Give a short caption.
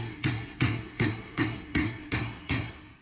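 Club hammer striking a small cold chisel, chopping out soft lightweight masonry blocks.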